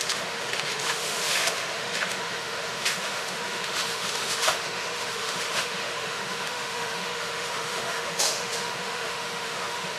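Plastic wrapping crinkling and thin sheets of filo pastry rustling in short, irregular crackles as a rolled pack of filo dough is opened and unrolled by hand, over a steady background hum.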